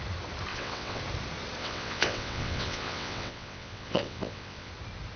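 Water dripping from freshly washed chilies and lettuce, with a few light clicks and taps as the wet vegetables are set down on a metal plate.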